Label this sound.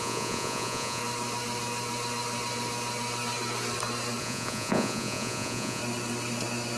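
hum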